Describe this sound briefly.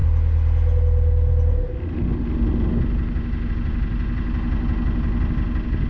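Narrowboat diesel engine running steadily with a deep hum.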